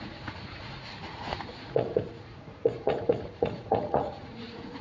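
Marker pen knocking against a whiteboard while writing: about eight sharp, short taps in quick succession, starting about two seconds in and stopping just after four seconds, as letters and a triple-bond sign are drawn.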